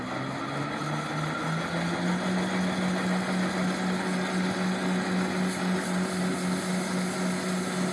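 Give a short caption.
Walker MD mower's Kubota D722 three-cylinder diesel engine running at high throttle while it drives a rotary broom attachment.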